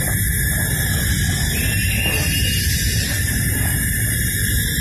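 Steady, high-pitched drone of tropical forest insects such as cicadas, with a faint rising call about two seconds in.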